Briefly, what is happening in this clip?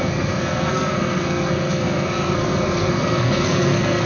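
Heavy diesel earthmoving machinery running steadily under load, a continuous engine drone with a held hum.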